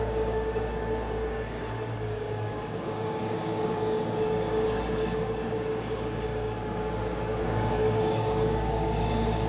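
Bissell BigGreen Commercial BGCC28 wide-area upright vacuum running steadily, with a constant pitched motor tone over the rush of airflow, being pushed over cut-pile carpet. Its brushroll is set too high to make good contact with the carpet.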